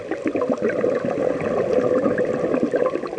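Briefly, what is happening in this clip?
Scuba diver's regulator heard underwater.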